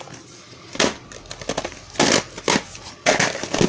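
Plastic VHS tapes and cases handled close to the microphone: a sharp knock about a second in, then a string of clacks and rustling over the last two seconds.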